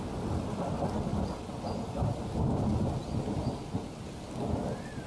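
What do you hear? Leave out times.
Thunderstorm.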